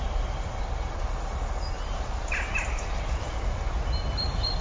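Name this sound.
rushing water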